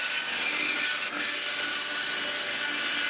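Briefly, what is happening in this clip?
Homemade wooden band saw resawing a 7 1/4-inch-wide board of hard maple on edge: a steady cutting hiss with a faint whine from the saw. Its motor is drawing only about 5 amps of its roughly 30-amp full load, so it is cutting well within its power.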